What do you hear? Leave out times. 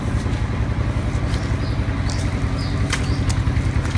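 A small engine running steadily, a low even drone with a fast pulse.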